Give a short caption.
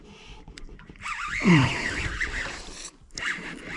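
Fishing reel and line working as a small fish is fought to the boat.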